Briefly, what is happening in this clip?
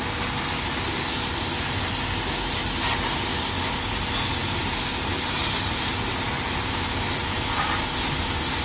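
CO2 laser fabric-cutting machine running as it cuts.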